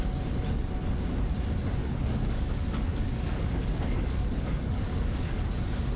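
Running noise inside a Seoul Metro 1000 series resistor-control train car while it is under way: a steady, loud rumble of wheels on rail and the traction equipment.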